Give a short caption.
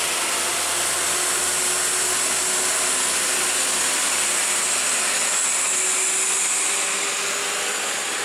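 Road traffic on a steep climb: diesel trucks' engines running as they pass, with a steady hiss of noise.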